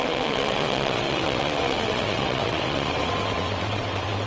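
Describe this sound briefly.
Experimental soundtrack drone.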